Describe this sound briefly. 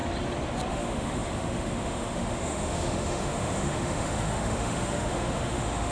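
Steady low rumble of a moving vehicle's road and engine noise.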